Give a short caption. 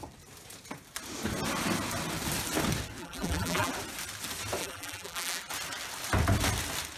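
Clear plastic wrap crinkling and rustling as it is pulled and handled.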